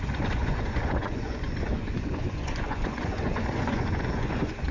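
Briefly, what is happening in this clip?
Propain Tyee enduro mountain bike ridden down a dirt trail, recorded on the bike or rider: wind rushes over the microphone, with a constant clatter and knocking from tyres, chain and frame over rough ground.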